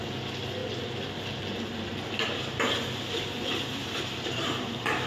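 Onion-and-masala gravy frying in a pan, a steady sizzle with a low hum under it. Three light knocks cut in, two close together about halfway through and one near the end.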